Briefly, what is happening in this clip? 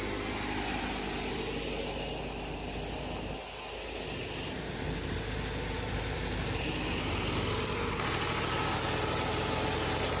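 Tractor engine driving a wheat thresher, a loud steady drone.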